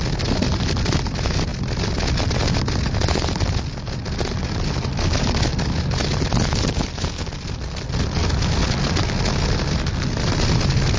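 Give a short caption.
Wind buffeting the microphone of a camera on a moving bicycle: a loud, continuous low rumble that eases briefly a few times.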